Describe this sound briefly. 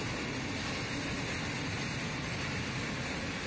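Freight train hauled by electric locomotive ET26-001 passing through a station.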